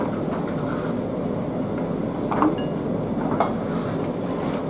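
Wooden spoon stirring cake mixture in a mixing bowl to work out the lumps, with a few short knocks against the bowl, over a steady rumbling background noise.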